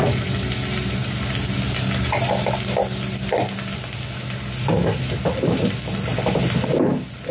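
Onion and ginger-garlic masala frying in an aluminium pot with a steady sizzle. Scattered clinks and scrapes against the pot come through it.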